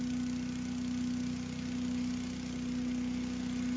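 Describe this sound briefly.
8 hp Little Wonder walk-behind leaf blower, mounted on a tractor's three-point hitch, running flat out: a loud, steady engine drone with a strong fan hum and a rush of blown air.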